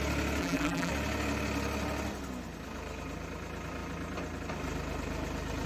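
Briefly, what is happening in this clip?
Tractor diesel engine running steadily with a low, even note.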